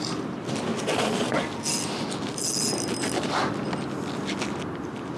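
A jig being retrieved on a spinning reel: several short bursts of reel cranking and rod-and-line handling over a steady low wash.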